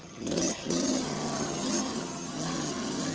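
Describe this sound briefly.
Dirt bike engine being ridden hard, its pitch rising and falling again and again as the throttle is opened and rolled off, with a few brief dips where the throttle is shut.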